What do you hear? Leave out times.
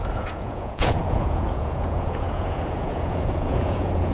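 A steady low background rumble with a few sharp knocks.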